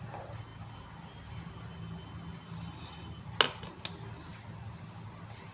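Steady high-pitched chirring of crickets in the background. About three seconds in there is one sharp clink, then a fainter one just after, as a glass cup is set down on the tray.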